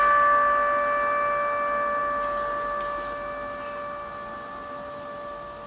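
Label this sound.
gong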